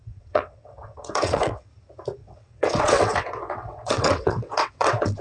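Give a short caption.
Kittens scrambling and wrestling around a plastic ball-track toy on a blanket-covered floor.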